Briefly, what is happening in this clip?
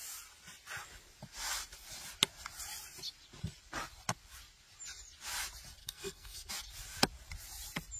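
Scattered light clicks and knocks over soft rubbing and scraping: hand-work sounds of food preparation.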